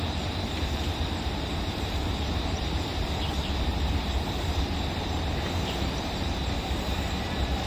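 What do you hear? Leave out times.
Steady low rumble of distant road traffic, without breaks or distinct passing vehicles.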